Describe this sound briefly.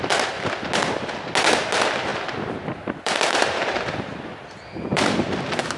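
Aerial fireworks going off in quick succession.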